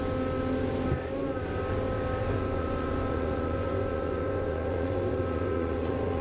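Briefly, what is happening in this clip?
Cat 390F excavator's C18 diesel engine running hard under load, with the steady whine of its hydraulic pumps as the boom and bucket work.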